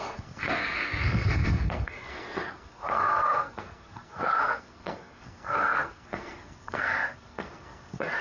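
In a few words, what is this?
breathing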